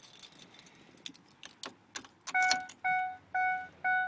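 Keys jangling and clicking at the ignition of a 2008 Ford E-450 Super Duty, then, about halfway in, the dash warning chime starts: four short beeps about half a second apart, with the key on and the engine not yet running.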